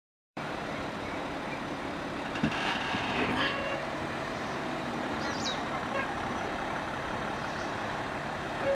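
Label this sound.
car engine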